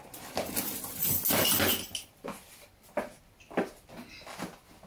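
High-heeled shoes clicking on a tiled floor as someone walks, four separate steps a little under a second apart, after a couple of seconds of rustling.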